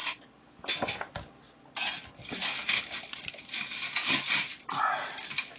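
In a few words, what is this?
pegboard hooks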